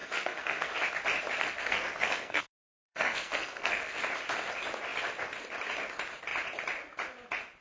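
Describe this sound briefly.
Audience applauding: a steady, dense patter of many hands clapping.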